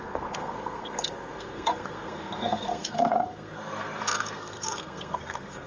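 People eating noodle soup: soft slurping and chewing, with scattered light clicks of spoons on bowls and one louder noise about halfway through.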